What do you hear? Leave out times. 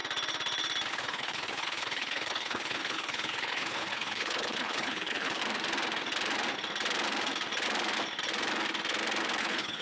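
Small kids' racing kart engine heard from on board.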